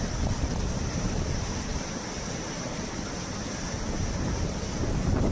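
Muddy floodwater rushing and churning through a street in a flash flood, a loud, steady rush of water.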